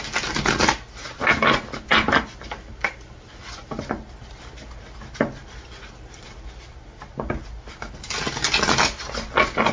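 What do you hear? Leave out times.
Tarot cards being shuffled by hand.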